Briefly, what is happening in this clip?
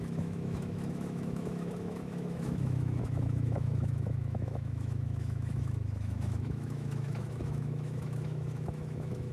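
Side-by-side UTV engine running under way, heard from the cab: a steady drone whose pitch rises and falls with the throttle a couple of times, with occasional knocks and rattles as it rides over the stony track.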